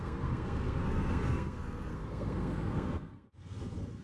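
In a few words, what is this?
road traffic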